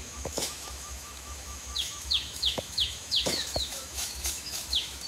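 A bird calling with a series of short, quickly falling high chirps, about three a second, starting about two seconds in, over a low steady rumble. A few light clicks come in between.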